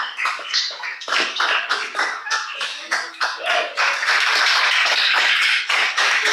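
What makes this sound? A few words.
applause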